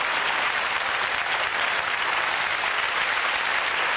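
A large audience in a packed hall applauding, steady dense clapping.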